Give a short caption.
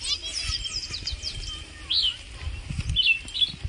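Small birds chirping.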